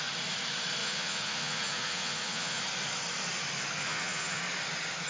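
Marine One helicopter running on the ground with its turbine engines and rotor going, a steady rushing noise with a thin high whine held at an even level.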